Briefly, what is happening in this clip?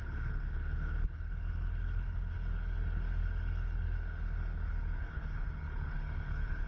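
ATV engine running as the quad is ridden along a gravel trail, a steady low rumble with the engine note rising and falling a little with the throttle.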